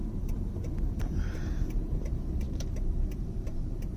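Car running slowly, heard from inside the cabin: a steady low rumble of engine and tyres, with faint light ticks scattered through it.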